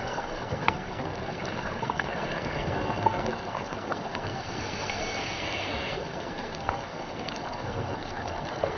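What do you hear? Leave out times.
Underwater sound on a coral reef heard through a camera's waterproof housing.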